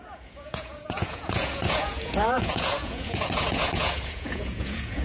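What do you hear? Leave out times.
Paintball markers firing.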